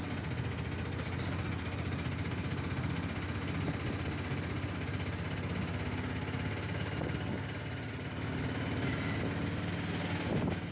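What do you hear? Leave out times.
Auto-rickshaw's small engine running steadily while the vehicle drives along a road, heard from inside the open cab with road and traffic noise.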